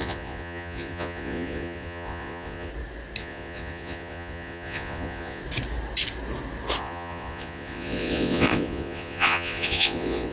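Sparse, faint clicks and taps of small hand tools on a Miyota 8215 watch movement being assembled, the loudest about eight and a half seconds in.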